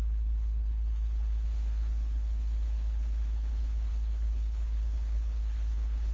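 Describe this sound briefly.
Car-audio subwoofer system in a truck playing one steady, very loud, low bass test tone, driven with about 455 watts to reach 149 dB on the SPL meter.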